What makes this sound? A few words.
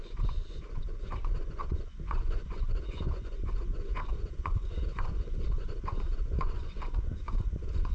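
footsteps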